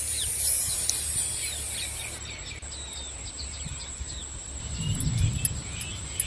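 Birds chirping over a low steady hiss. Near the end comes a soft rumble and a couple of sharp knocks: stone on stone as a tiny stone roller is handled on a miniature grinding stone.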